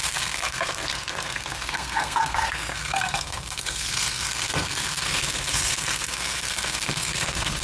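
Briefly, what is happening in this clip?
Cabbage okonomiyaki batter sizzling in hot oil in a frying pan, stirred and pressed with a spatula; a few sharp ticks of the spatula against the pan.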